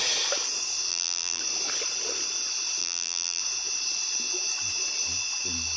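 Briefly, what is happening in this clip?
Night insects chirring steadily in several high, unbroken tones.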